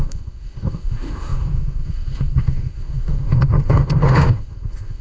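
Water sloshing and rumbling against the camera's microphone, with irregular knocks and a louder burst of splashing about four seconds in.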